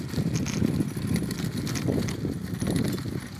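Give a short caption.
Wind buffeting the microphone of a handlebar-mounted camera on a moving bicycle, with light rattles and clicks from the bike as it rolls over the road.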